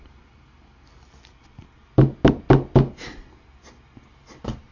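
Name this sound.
trading cards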